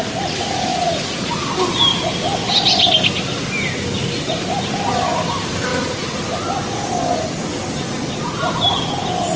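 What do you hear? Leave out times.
Outdoor bird ambience: a bird repeats a short call steadily.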